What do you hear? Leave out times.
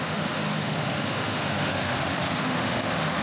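Diesel tractor engines running under load as they pull tillage implements through wet paddy mud for puddling.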